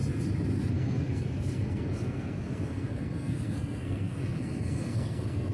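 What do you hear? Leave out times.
BNSF double-stack container train rolling past, a steady rumble of railcars on the rails.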